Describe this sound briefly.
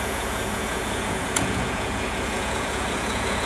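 KiHa 40 diesel railcar's engine idling.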